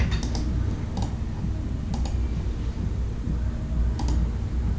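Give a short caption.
Light clicks and taps over a low steady hum.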